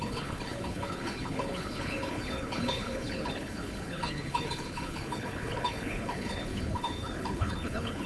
Simatelele, Binga, Zimbabwe - Sounds near the school grounds...
… I walked off a bit from the meeting of the women, towards the school… midday sounds from the street, from a nearby borehole, and from the school grounds...
17 June 2016